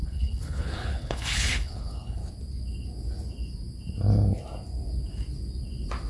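Insects chirping faintly in the background, a short chirp about twice a second, with a brief rustle about one and a half seconds in and a short low sound around four seconds in.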